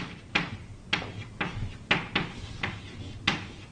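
Chalk striking and tapping a blackboard while words are written by hand: about ten sharp, irregular clicks a few tenths of a second apart.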